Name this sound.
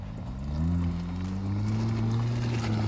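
SUV engine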